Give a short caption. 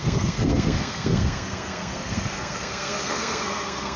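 DJI Phantom 4 quadcopter's propellers humming as it descends and closes in, with the pitch bending as it manoeuvres.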